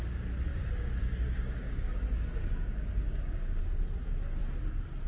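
Steady low outdoor rumble, with an even hiss above it.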